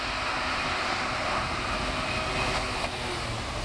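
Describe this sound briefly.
A long train of Network Rail ballast hopper wagons rolling past close by: a loud, steady rumble and clatter of wagon wheels on the track.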